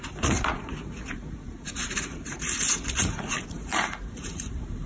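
A stick pushing dried herbs and paper down inside a glass jar: faint scattered rustles, scrapes and clicks against the glass, with a sharper click about three and a half seconds in.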